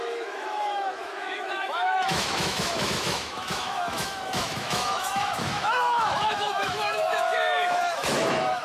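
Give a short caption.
A large crowd of men shouting as they advance.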